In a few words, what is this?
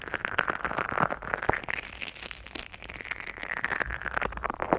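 plastic crinkling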